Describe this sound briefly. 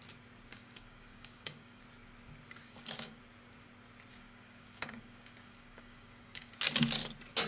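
Scattered light clicks and taps from handling at a desk.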